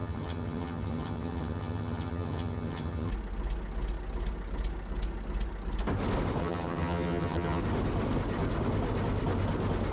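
Tractor engine idling with even firing pulses. About six seconds in, the Hesston PT-7 haybine is set running off the tractor's PTO, and its sickle bar, reel and rolls add a much louder, steady mechanical clatter.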